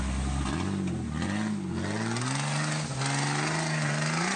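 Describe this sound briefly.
Jeep Cherokee XJ engine running at a steady low pitch.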